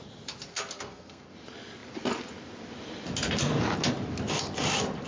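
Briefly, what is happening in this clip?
Cordless drill driving hinge screws into a steel shed door: scattered clicks.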